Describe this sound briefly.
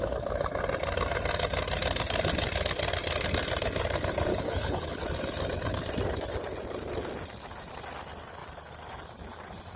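Hot rod engines accelerating past one after another. The first car's engine note climbs in steps as it pulls away through the gears.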